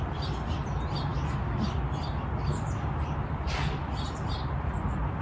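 Small birds chirping over a steady low background rumble, with one brief, sharper scratchy sound about three and a half seconds in.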